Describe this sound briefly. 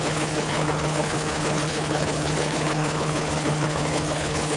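Onboard sound of a home-built twin-motor electric model airplane: its brushless electric motors and propellers running with a loud, steady hum over a rush of noise.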